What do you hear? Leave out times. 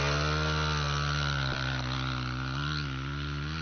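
A motor vehicle engine running under throttle.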